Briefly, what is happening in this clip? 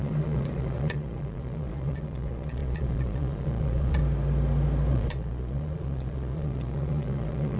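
Short hook pick and tension wrench working the pin stack of a challenge lock cylinder: scattered light metallic clicks and ticks as the pick probes for a security T-pin. Under them runs a steady low hum that steps up and down in level several times.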